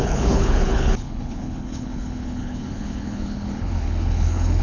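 Highway traffic noise; near the end a heavy vehicle's low rumble grows louder as it approaches.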